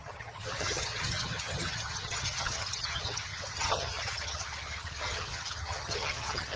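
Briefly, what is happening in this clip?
A shallow river flowing steadily, with wind gusting on the microphone.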